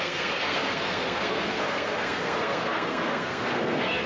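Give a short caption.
Canadair CT-114 Tutor jet passing overhead, its single General Electric J85 turbojet giving a steady rushing jet noise.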